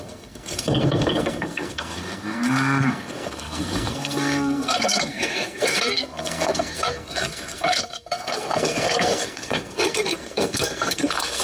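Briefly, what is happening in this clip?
Harness and trace-chain hardware clinking and rattling as a hitched draft-horse team shifts about at a sled.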